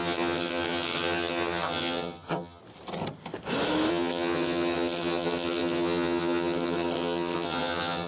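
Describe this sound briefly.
Small electric motor driving the boat loader's cable winch, paying out the cable as the boat is lowered.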